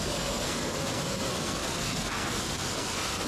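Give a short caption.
Steady, loud hiss of high-pressure water spraying, washing road grime off a truck.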